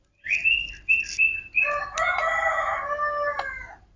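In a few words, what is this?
rooster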